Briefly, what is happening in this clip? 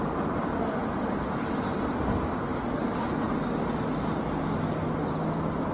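Steady outdoor background rumble, with a low even hum through most of it and a couple of faint clicks.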